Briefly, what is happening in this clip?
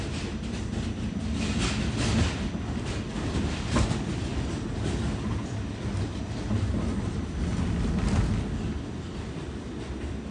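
Inside an R46 New York City subway car running along the line: a steady low rumble from the moving train, with irregular clicks and clacks of the wheels on the track.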